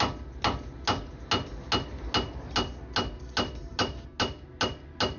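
A hammer repeatedly striking the steel front suspension of a London black cab at the ball joint, a steady run of blows a little over two a second, each with a short metallic ring. The blows are meant to shock the ball joint's tapered pin loose so it pops out.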